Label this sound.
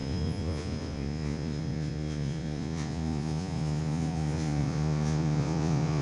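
diesel locomotive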